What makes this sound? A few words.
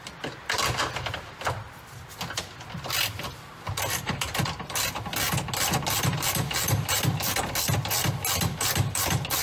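ratchet wrench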